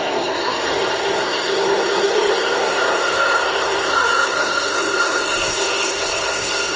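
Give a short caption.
Evolution S355MCS 14-inch dry-cut metal chop saw running at full speed while its blade cuts through a metal pipe, a steady motor whine under the grinding of the cut.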